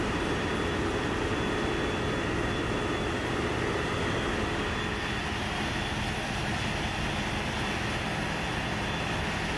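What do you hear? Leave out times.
Ship's diesel engines running steadily under way: a loud, even drone with a low hum and a thin high whine over it.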